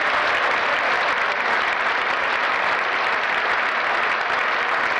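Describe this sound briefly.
Audience applauding and cheering, steady and loud.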